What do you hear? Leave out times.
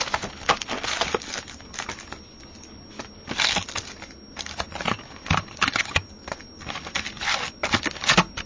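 A cardboard hobby box of Bowman Draft baseball cards being opened and emptied by hand: irregular rustling and crinkling with sharp taps and clicks as the foil-wrapped packs are pulled out.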